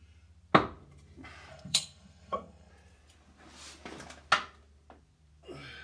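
A mallet knocking four times on the Cat 60 engine's cast-iron water manifold, the blows spaced unevenly over several seconds, to tap the manifold into alignment. Softer scraping and handling sounds come between the blows.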